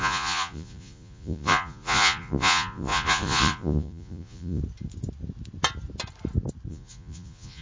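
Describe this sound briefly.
A metal spoon scraping and clinking against a large metal pan as it spreads melted fat around.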